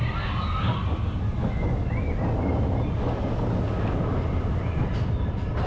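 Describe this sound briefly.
Vekoma roller coaster train rumbling along its steel track.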